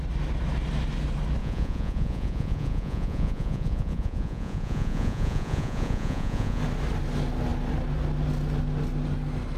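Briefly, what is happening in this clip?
Heavy diesel machinery of fishing boats and trucks at the quay, running steadily as a low drone with a few steady hum tones.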